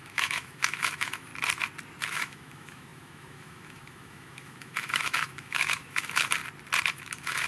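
Plastic 4x4 Rubik's cube being turned by hand: quick clacking of its layers in two bursts of turns, with a pause of about two seconds between them.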